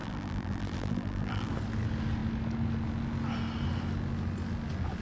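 Steady low mechanical hum with one held tone that stops about five seconds in.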